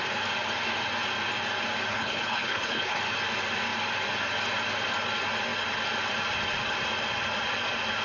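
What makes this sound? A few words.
grain mill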